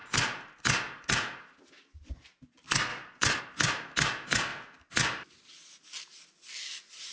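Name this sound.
nail gun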